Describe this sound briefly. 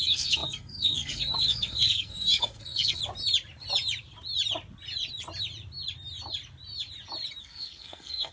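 Domestic chicks peeping without pause, a rapid stream of short, high, falling cheeps, with a hen clucking now and then.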